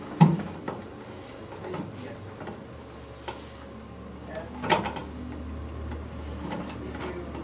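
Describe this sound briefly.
Scattered small clicks and knocks from wire connectors being pushed onto the spade terminals of an electric fireplace control board and from the wires being handled.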